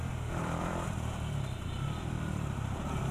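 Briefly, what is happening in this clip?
Sport motorcycle with an aftermarket exhaust, riding in stop-and-go traffic. The engine note climbs and drops back repeatedly as the rider accelerates and backs off.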